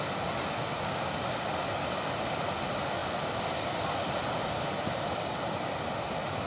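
Steady, even rushing noise of ocean surf breaking on a beach.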